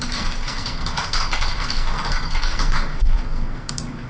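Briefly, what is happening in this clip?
Typing on a computer keyboard.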